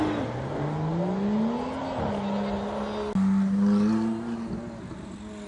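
Sports car engine accelerating, its pitch climbing steeply, with a gear change about two seconds in. Then a Ferrari V8 holds a steady, even note as it pulls away.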